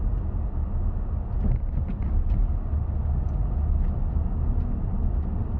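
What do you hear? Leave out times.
Steady low rumble of a car's engine and road noise, heard inside the cabin while driving.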